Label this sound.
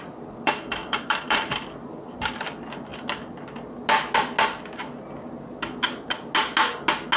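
finger tapping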